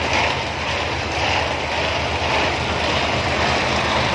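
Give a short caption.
Snack food production line running: a steady low motor hum with even mechanical noise from the conveyors and processing machinery.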